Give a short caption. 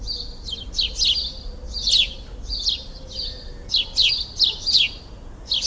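Small birds chirping.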